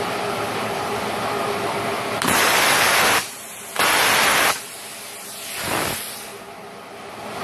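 Plasma cutter torch (MultiPro CUT 120 G-TY) fired twice with no workpiece, each firing a loud, even hiss of air through the pilot arc lasting about a second. A softer rush of air swells and fades a little later. A steady hum runs underneath.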